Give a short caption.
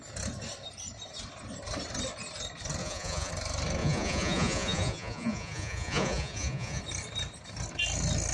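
Tractor engine sound running with a low rumble.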